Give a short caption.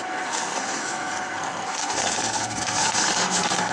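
Handling noises inside a car during a search: scattered clicks, knocks and light rattles as things are moved about.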